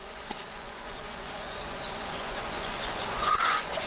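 Steady insect buzzing in a garden ambience, growing slowly louder, with a brief brighter sound near the end.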